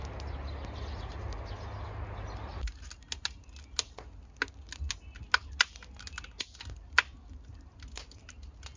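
Split firewood burning in an open wood stove, crackling and popping in sharp, irregular snaps. The crackling starts about two and a half seconds in, just as a steady low wash of sound cuts off.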